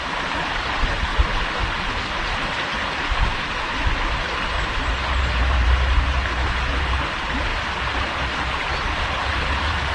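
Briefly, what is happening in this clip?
Stream water flowing steadily.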